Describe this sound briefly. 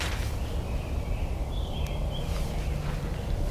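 Outdoor ambience: a steady low rumble of wind on the microphone.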